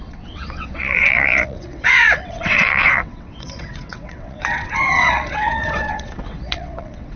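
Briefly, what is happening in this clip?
House crows cawing.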